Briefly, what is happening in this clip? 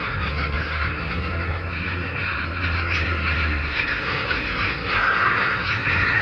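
A large flock of birds calling all at once overhead.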